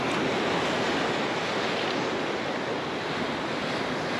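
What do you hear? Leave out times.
Rough sea surf breaking and washing over a boulder shore: a steady, dense rush of white water.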